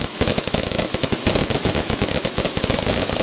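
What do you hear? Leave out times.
Ground-launched consumer fireworks, cakes and fountains, going off close by. It is a dense, unbroken barrage of rapid pops and crackles that never lets up.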